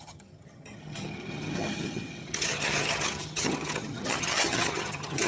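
Blood cockle shells clattering and clinking against each other and the metal pan as they are stirred in water with a knife, starting a little under two and a half seconds in, with a sharp knock near the end.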